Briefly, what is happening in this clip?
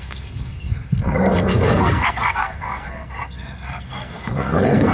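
Huskies vocalizing during rough play: several bouts of growly, wavering calls with short pauses between them, ending in a run of rising-and-falling calls.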